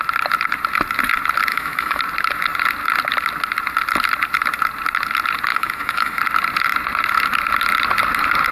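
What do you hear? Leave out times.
Dense crackle of raindrops hitting a motorcycle-mounted camera, over a steady hiss of wind and wet road from the ride.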